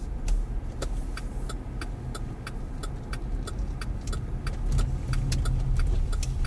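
Cadillac CTS Sport Wagon driving slowly, heard from inside the cabin: a steady low engine and road rumble. A regular sharp ticking, about three ticks a second, runs over it from about half a second in.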